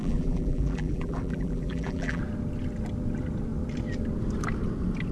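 Water lapping and sloshing against a small flats boat's hull, over a steady low rumble, with a sharp click about a third of half a second in and a few lighter ticks.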